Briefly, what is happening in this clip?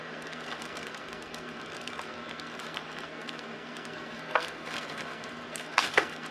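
Plastic bag crinkling as a small brass lock is unwrapped by hand.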